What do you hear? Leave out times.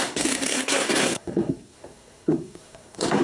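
Cordless drill-driver driving and countersinking screws into the wooden planks of a workbench top.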